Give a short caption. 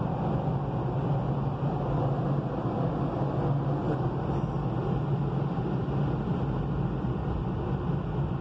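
An automatic car wash machine running over the car, heard from inside the cabin: a steady rushing noise with a low hum underneath.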